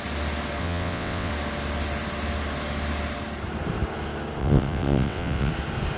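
Steady machinery noise as wet concrete pours from a mixer's chute. About four seconds in it changes to a concrete screed machine's engine running, with a few low thumps.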